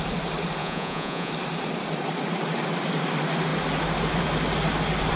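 Rushing mountain creek, snowmelt water pouring over rocks in a steady noise that cuts off suddenly near the end.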